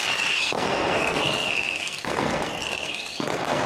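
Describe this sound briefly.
Weco 'Spotlight' 152-shot compound firework battery firing.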